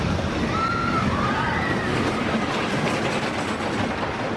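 GCI wooden roller coaster train running along its track through the wooden structure, a loud, steady rolling noise. A few short high wavering tones rise over it between about a half and one and a half seconds in.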